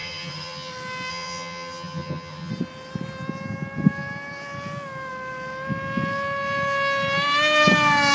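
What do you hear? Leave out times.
Electric motor and 6x5 propeller of a Tuffwing 32 RC flying wing (2826-6 2200kv brushless motor) whining in flight.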